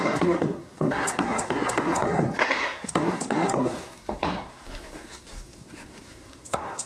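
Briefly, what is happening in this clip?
Repeated knocks and taps of a rubber mallet tapping glued wooden laminations against a curved wall, with plastic sheeting rustling as it is handled.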